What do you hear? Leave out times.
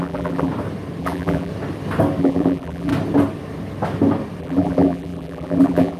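Indesit IDC8T3 condenser tumble dryer running.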